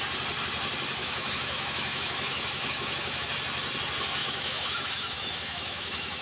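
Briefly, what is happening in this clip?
Engine-driven portable sawmill running steadily.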